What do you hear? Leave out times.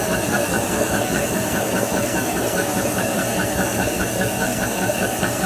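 Hotpoint HF8B593 front-loading washing machine spinning its drum: a steady motor whine with a fast, even rhythmic pulse.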